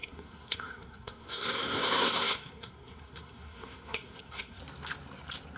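A man slurps a mouthful of cold spicy bibim ramen noodles once, a loud noisy slurp lasting about a second, then chews with small wet mouth clicks.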